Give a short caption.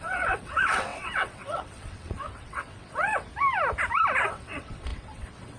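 Whippet puppies squeaking and whimpering as they tussle.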